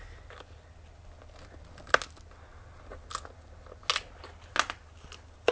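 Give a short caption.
Handling noise from a leather high-heeled shoe and its detached heel on a wooden worktable: scattered sharp clicks and knocks, about a dozen.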